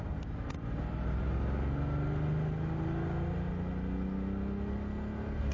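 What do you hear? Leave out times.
1967 Lamborghini 400 GT 2+2's V12 pulling under acceleration.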